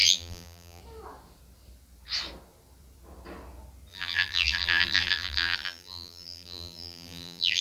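Cockatiel calling. A sharp high chirp comes at the start and another about two seconds later, then a dense chattering warble runs for about two seconds, followed by a run of short whistled notes and one more sharp chirp near the end.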